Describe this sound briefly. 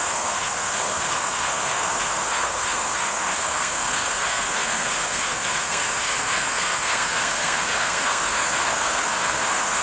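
Small 3 kW three-blade wind turbine spinning in the wind.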